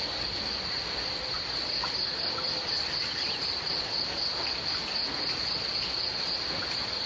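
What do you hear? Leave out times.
Crickets chirping in a continuous high-pitched trill over a steady hiss, with scattered faint ticks.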